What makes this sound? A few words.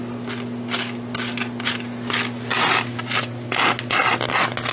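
butter knife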